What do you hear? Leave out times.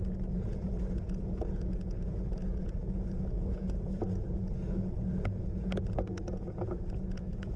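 Cyclocross bike ridden fast over rough ground.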